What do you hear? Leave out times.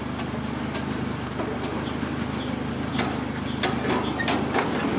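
The BMC A-series four-cylinder petrol engine of a small 10¼-inch gauge locomotive running steadily as the locomotive moves slowly along the track.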